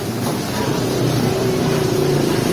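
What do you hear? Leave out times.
Busy street ambience: a steady rumble of traffic with people's voices talking in the background.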